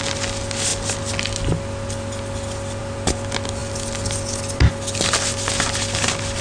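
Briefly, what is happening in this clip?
Hands crushing and crumbling reformed gym chalk: soft crunches and crackles of chalk and powder breaking and sifting between the fingers.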